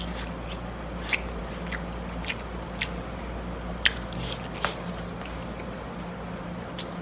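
A person eating rice with a spoon from a bowl: faint chewing, with a few short, sharp clicks scattered at irregular intervals.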